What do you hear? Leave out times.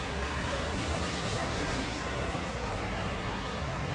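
Steady highway traffic noise with heavy diesel truck engines running.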